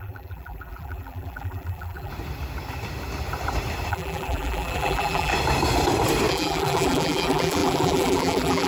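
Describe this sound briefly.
JR Kyushu 415 series electric trains running by. One train draws near and grows louder, with wheels clacking over the rail joints.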